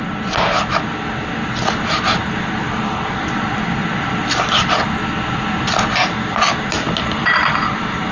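Chef's knife cutting tomatoes on a plastic cutting board: scattered taps and clicks of the blade meeting the board, in small clusters a second or two apart, ending with the knife laid down on the board.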